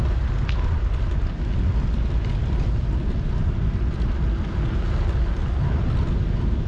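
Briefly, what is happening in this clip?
Steady low rumble of wind buffeting an action camera's microphone on a moving bicycle, with the tyres rolling over paving stones.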